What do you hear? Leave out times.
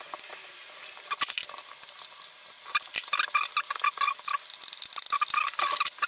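Rapid scraping, rattling and clicking of plastic and metal as a 27-inch LG monitor's back is worked onto the VESA mounting plate of a gas-spring monitor arm.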